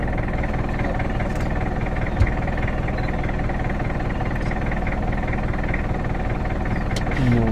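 Safari vehicle's engine idling steadily, with a single sharp tap about two and a half seconds in and a short falling tone near the end.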